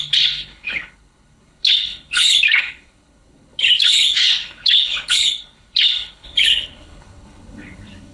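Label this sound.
budgie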